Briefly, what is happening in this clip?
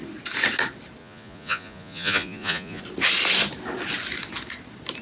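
Backing paper being peeled off foam adhesive strips and cardstock being handled: several short rasping tears and small clicks.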